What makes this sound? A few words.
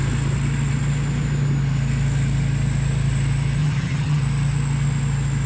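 combine harvester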